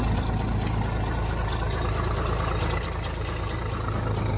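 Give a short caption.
Komatsu WA180 wheel loader's diesel engine running steadily with a rod knock, the failure that has finished the engine.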